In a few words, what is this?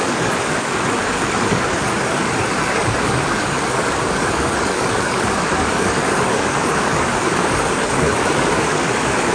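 waterfall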